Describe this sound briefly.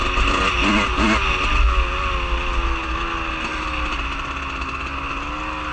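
Dirt bike engine heard from on board while riding, its pitch climbing and dropping again and again as the throttle is opened and closed through the gears.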